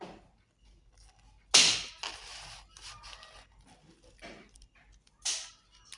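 Knife crunching through the crisp fried crust of a flour vada, in separate crackling crunches. The loudest is a sharp crunch about two seconds in, and another comes about five and a half seconds in.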